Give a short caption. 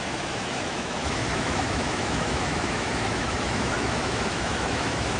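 Swollen, muddy stream rushing along a channel and over rocks: a steady, loud noise of churning water.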